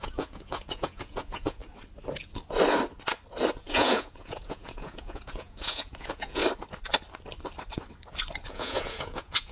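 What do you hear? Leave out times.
Close-miked eating: noodles slurped from a bowl of noodle soup in several short, noisy bursts, with chewing and mouth sounds in between.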